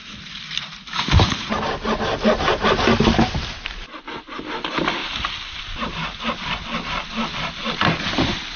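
Dry leaf litter crunching and dead branches cracking and snapping as fallen wood is stepped on and handled, with sharp cracks about a second in, around three seconds and near the end.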